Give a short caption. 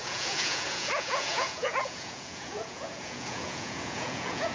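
Dogs barking and yelping over the steady running of a dump truck's engine.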